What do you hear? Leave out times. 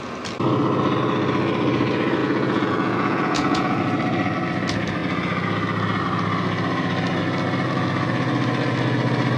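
Model Class 68 diesel locomotive's sound decoder (JMC sound file on an ESU LokSound 5, through an EM2 speaker) playing a steady deep diesel engine under power.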